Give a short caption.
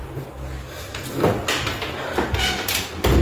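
The small metal door of a dental sterilizer cabinet being pulled open, with a few knocks and clanks.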